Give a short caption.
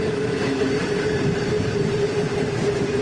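Wagons of a long freight train rolling on the rails, a steady rumble and rattle with a constant droning tone held throughout.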